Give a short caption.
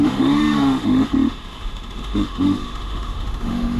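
Motocross dirt bike engine heard from on board, revving up and dropping off again and again as the rider accelerates and shuts off around the dirt track, with a steady rush and some clatter between the revs.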